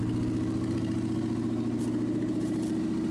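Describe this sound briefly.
Chevrolet LT1 5.7-litre V8 idling steadily in a parked Caprice, its pitch wavering briefly; the owner says it will not idle at the proper rpm and he has found no vacuum leak.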